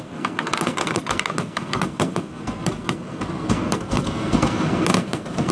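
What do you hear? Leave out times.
Aerial firework shells bursting in quick succession.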